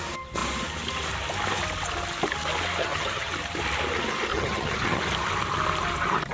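A stream of water pouring steadily into a large metal stockpot and splashing over the meat inside. It begins about half a second in and stops shortly before the end.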